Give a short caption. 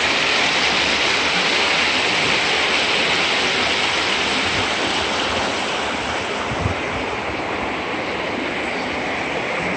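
Shallow river running over stones and riffles: a steady rushing and babbling of water.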